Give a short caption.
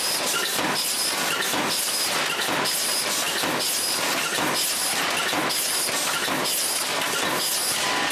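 Automatic can-making press running.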